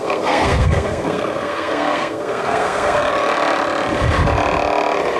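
Handheld electric vibration massager running steadily against a patient's back, a continuous mechanical buzz, with a deeper rumble swelling briefly about half a second in and again near the end. The vibration is used to relax the back muscles before a chiropractic adjustment.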